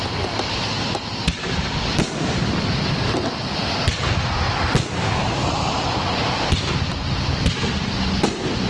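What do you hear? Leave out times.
Aerial firework shells bursting in a fireworks display: about fifteen sharp bangs at uneven intervals, some in quick pairs, over a steady background hiss.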